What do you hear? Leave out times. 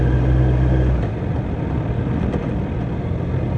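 Kawasaki Z900's inline-four engine running on the move, with repeated rising tones as it revs up and accelerates.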